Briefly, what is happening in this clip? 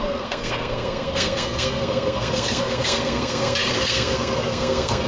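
Kitchen clatter: knocks and clinks of metal trays and wire racks being handled.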